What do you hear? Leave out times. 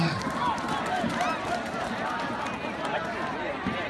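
Large outdoor crowd of spectators, many voices talking and calling out over one another.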